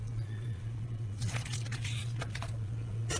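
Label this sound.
packaging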